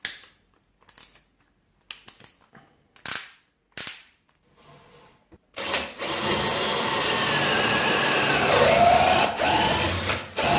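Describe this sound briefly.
Parkside PBSA 20-LI A1 cordless drill boring into a piece of wood: a loud motor whine whose pitch sags now and then, in two long runs with a brief stop between them. Before the drilling starts there are a few scattered clicks and knocks.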